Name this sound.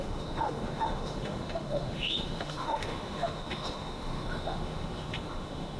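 animal calls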